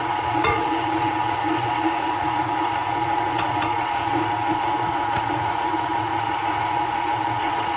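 KitchenAid stand mixer running steadily on low speed, its motor giving an even hum as it mixes flour into cookie dough. Two sharp clicks stand out, about half a second in and near the end.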